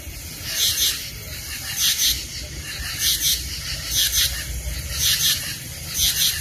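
Night insect calling: a raspy, high double chirp repeated steadily about once a second.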